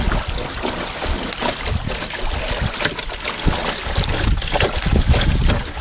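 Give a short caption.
Water rushing and splashing along the hull of a homemade Wastwater 16 canoe yawl sailing under full sail through choppy water, with irregular gusts of wind buffeting the microphone.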